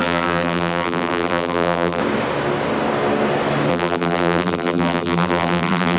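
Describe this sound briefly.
Steady city road traffic.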